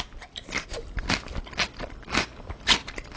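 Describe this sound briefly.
A person biting and chewing crunchy food close to the microphone.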